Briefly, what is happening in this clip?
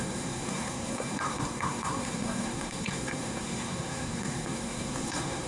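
Silicone spatula scraping cake batter out of a stainless steel mixing bowl: scattered faint clicks and taps of the spatula and bowl.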